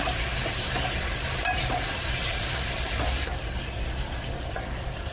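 Chopped tomatoes sizzling in hot spiced oil in a metal kadai while a metal spoon stirs them, scraping and giving a ringing clink against the pan about one and a half seconds in. The sizzle drops a little about three and a half seconds in.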